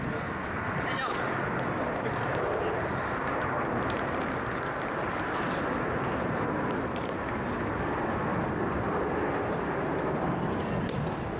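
Indistinct chatter of voices in the open air, with a brief higher call a little over half a second in and a single sharp tap near the end.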